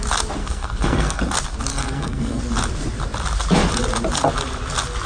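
Quick, uneven clicking and clacking of a MoYu AoChuang GTS 5x5 M magnetic speedcube being turned at speed during a solve, with two sharper clacks about three and a half and four and a half seconds in.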